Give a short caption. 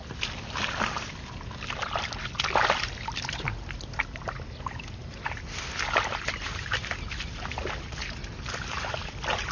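Bare hands squelching and sloshing through mud and shallow muddy water, with irregular splashes and wet slaps as the mud is dug through.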